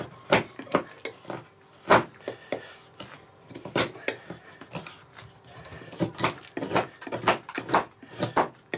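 Steel knife blade shaving curls off a block of alder wood, each stroke a short, sharp slicing scrape. The strokes come irregularly at first, then faster, about two a second, over the last few seconds.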